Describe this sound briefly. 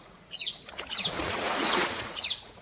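Paddle strokes from a stand-up paddle board.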